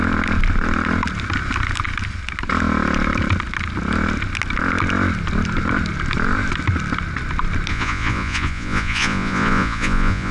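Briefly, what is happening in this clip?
Dirt bike engine running and revving up and down while riding.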